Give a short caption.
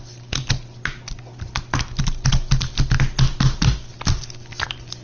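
Glossy translucent slime squeezed and folded by hand, giving wet crackling clicks and squelches.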